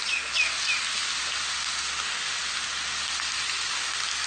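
Steady sizzling hiss of chilli-coated coconut pieces frying in a clay pot over a wood fire, with a few sharp clicks after about three seconds.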